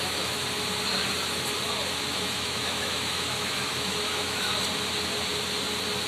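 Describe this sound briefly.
Steady rushing roar of a glass-blowing workshop's furnace and its blowers.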